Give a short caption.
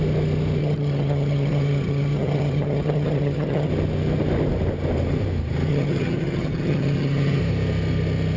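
Ducati 900FE's air-cooled V-twin engine running at cruising speed, heard from the rider's seat with wind and road noise.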